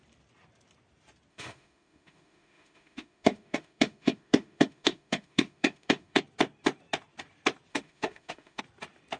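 Raw flatbread dough slapped back and forth between the palms to stretch it thin: an even run of sharp slaps, about four a second, starting about three seconds in.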